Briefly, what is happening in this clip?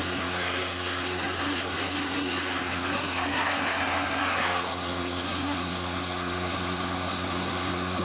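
A heavy engine running steadily with a strong low hum.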